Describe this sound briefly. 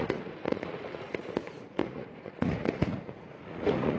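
Fireworks going off all around: a constant stream of sharp bangs and cracks.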